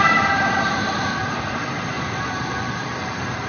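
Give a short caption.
Street traffic on a wet road, a steady hiss of tyres and engines.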